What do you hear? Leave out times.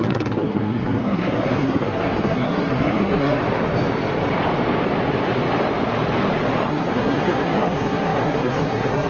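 Formations of Russian military helicopters (Mi-8 transports, Ka-52 and Mi-28 attack helicopters) flying low overhead.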